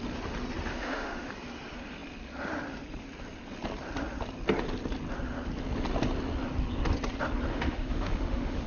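Mountain bike rolling fast along a dirt singletrack: steady knobby-tyre noise on packed dirt, with wind rumbling on the camera's microphone and a sharp knock about four and a half seconds in.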